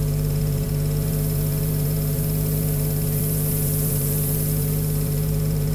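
Steady low electrical hum and buzz with faint hiss, unchanging throughout, with no other sounds.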